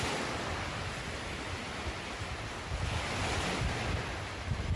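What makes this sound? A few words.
lake waves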